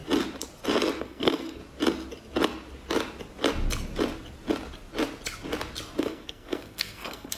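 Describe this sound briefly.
Biting and crunching into a hard, crystal-coated purple sweet.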